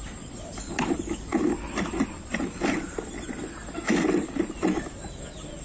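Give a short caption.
Steady high chirring of crickets throughout, with sharp clacks and gravel crunches from a plastic ride-on toy excavator's digger arm and bucket working the gravel.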